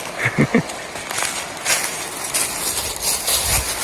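Footsteps crunching and rustling through dry fallen leaves on a forest trail at a quick walking pace, with a brief grunt-like voice sound about half a second in.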